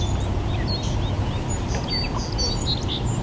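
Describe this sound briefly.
Small birds chirping, with many short high calls scattered throughout, over a steady low rumble of background noise.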